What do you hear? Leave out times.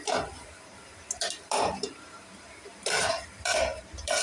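Perforated metal skimmer spoon scraping and clinking against a metal bowl and an aluminium pressure cooker as marinated meat is scraped into the cooker. A few scattered clinks come first.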